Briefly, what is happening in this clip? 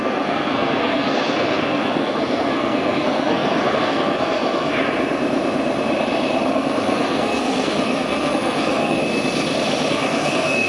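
GE AC4400CW diesel-electric locomotives with 16-cylinder engines working hard as they haul an empty coal train up a steep grade, a steady heavy drone and rumble that grows as the train approaches.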